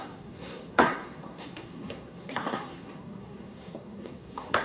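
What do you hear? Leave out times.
Table tennis ball clicking off bats and table. A few separate clicks come first.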